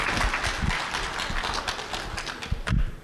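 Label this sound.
applause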